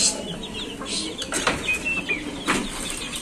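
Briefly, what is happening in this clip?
Chickens clucking over many short, high chick peeps, with a few sharp clicks.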